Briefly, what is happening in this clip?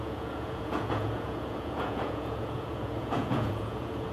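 KiHa 120 diesel railcar running along the line, heard from inside the car: a steady engine and running drone with a constant hum.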